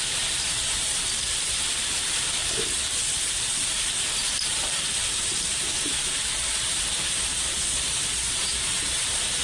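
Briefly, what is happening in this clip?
Steady high hiss of background noise.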